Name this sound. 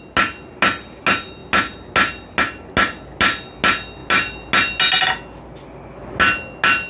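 hammer on anvil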